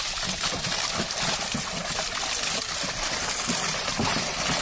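Water splashing and sloshing as fish thrash in a net pulled tight in shallow water, with many quick, irregular splashes and drips.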